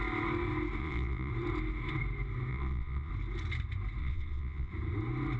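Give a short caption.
Toyota MR2 race car's engine heard from inside the cabin at racing speed, its revs climbing and dropping again and again through gear changes and lifts for corners, over constant road and tyre noise.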